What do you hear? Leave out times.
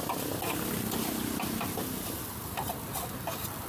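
Cooking sounds.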